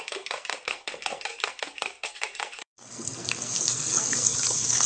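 Rapid knife chopping on a board, about five strokes a second, stopping about three seconds in. After a brief pause, hot oil starts sizzling, a steady hiss with scattered crackles.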